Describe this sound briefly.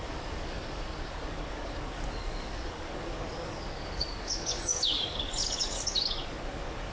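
Wild songbird singing.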